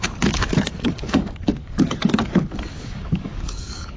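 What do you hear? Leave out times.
Irregular knocks and clicks of a spinning rod and reel and the plastic kayak hull as a hooked speckled trout is reeled in and brought aboard.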